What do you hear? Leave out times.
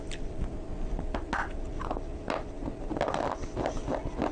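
Close-up biting and chewing of brittle slate bars.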